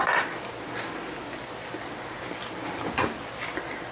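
Light handling knocks of small craft tools: one sharp clatter about a third of a second in, then a few faint clicks around three seconds, as metal tweezers and a plastic cup are handled on a wooden cutting board.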